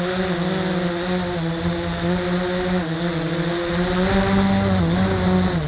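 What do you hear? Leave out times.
Blade 350 QX quadcopter's electric motors and propellers buzzing in flight. The pitch dips and climbs back several times as the motor speed changes while it manoeuvres.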